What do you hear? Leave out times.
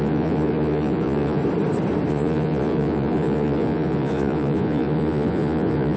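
Steady, loud airliner cabin noise in flight, the even rush of the engines and air heard from inside the cabin.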